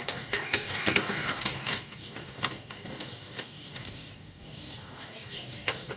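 Screwdriver clicking and scraping against the sheet-metal chassis of an HP LaserJet 1320 printer as the formatter board's screws are taken out: irregular sharp metal clicks, busiest in the first two seconds, with a few more near the end.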